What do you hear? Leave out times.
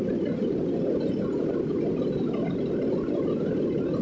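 Fire engine running, a loud steady low rumble heard close at the front of the truck.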